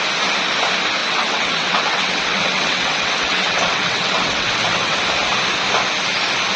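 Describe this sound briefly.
Steady rain falling, a dense, even hiss that keeps up without a break.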